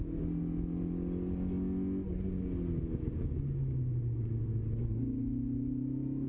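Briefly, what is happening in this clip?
Opel Kadett GT/E's four-cylinder engine heard from inside the cabin, pulling hard along a rally stage: the revs climb steadily and drop sharply again and again as the driver accelerates, shifts and lifts between corners.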